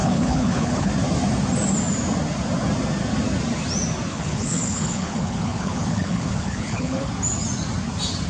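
Steady outdoor background rumble, with about five short, high, slightly falling chirps scattered through it.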